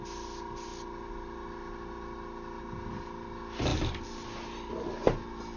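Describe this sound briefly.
Airbrush spraying paint in a run of hissing bursts, each started and stopped with the trigger; the artist feels its atomization is a little off.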